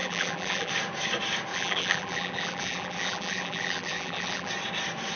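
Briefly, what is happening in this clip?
Fine-grit sandpaper (about 220–250 grit) rubbed by hand along a wooden flintlock rifle stock in quick back-and-forth strokes.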